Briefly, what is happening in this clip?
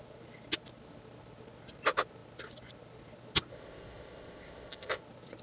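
Hand-held lighter being struck and handled.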